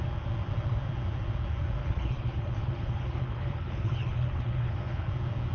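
Steady low rumble, with two faint short bird calls rising then falling in pitch, about two and four seconds in.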